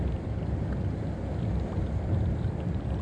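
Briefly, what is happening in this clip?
Steady rush of wind buffeting the microphone, mixed with flowing river current.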